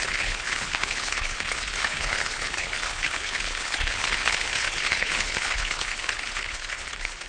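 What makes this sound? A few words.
audience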